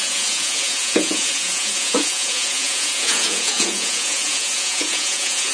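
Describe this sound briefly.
Chicken and onions sizzling steadily as they fry in a wok.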